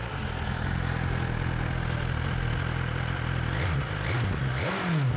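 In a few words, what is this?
motorcycle engine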